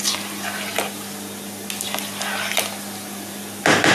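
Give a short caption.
Silicone spatula stirring thick strawberry jam in a non-stick pot, with faint scrapes and soft ticks.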